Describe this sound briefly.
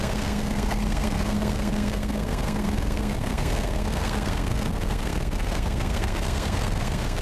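Cars driving slowly through a flooded road, engines running and tyres pushing through standing water, making a steady rushing noise with a low hum that comes and goes.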